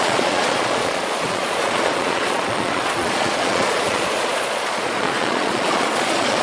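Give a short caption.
Small lake waves breaking and washing up a sandy beach: a continuous wash of surf that swells and eases as each wave rolls in.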